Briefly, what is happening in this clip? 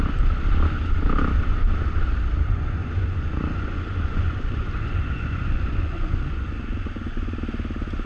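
Enduro motorcycle engine running and revving as the bike is ridden over rough, rutted ground, with frequent sharp knocks and clatter from the bike hitting bumps.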